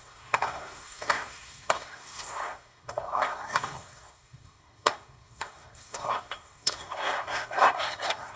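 Metal spatula stirring and scraping chicken and yogurt through the masala in an aluminium pot, with the masala sizzling underneath. It comes as a series of uneven scrapes with a few sharp knocks of metal on the pot.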